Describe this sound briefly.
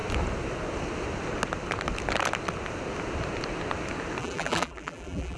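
Typhoon wind and heavy rain over a storm-tossed harbour: a dense, steady rush of wind and choppy water against the quay wall, thick with sharp crackles of rain striking. A few low thumps stand out.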